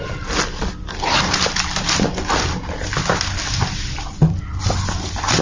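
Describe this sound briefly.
A cardboard tablet box and its plastic wrapping being opened and handled: irregular rustling, crinkling and scraping of card and plastic.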